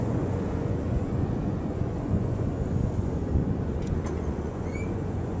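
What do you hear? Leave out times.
Steady rumble of a SEPTA electric commuter train pulling away, slowly fading, with wind noise on the microphone.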